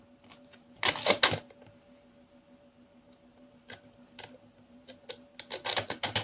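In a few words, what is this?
acrylic parts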